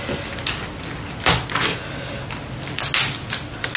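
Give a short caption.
Close-miked eating of snow crab and lobster meat: wet chewing, slurping and squelching, with small clicks and taps from the shells.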